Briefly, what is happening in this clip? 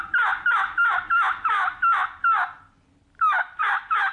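A diaphragm turkey mouth call blown to imitate a hen: two single clear calls.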